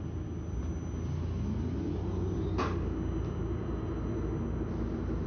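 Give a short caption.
Steady engine drone and road rumble inside a moving articulated transit bus.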